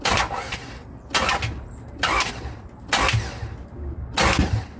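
Starter cranking a 2002 Honda Accord's 3.0 L V6 in five short bursts about a second apart, with the coils unplugged so the engine does not fire. Compression blows out the rag stuffed in cylinder 1's spark plug hole, the sign that the piston is coming up to top dead centre.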